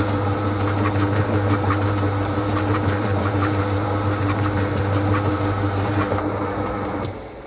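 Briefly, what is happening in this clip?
Bowling ball spinner's electric motor running while a wet green Scotch-Brite pad scrubs the spinning ball.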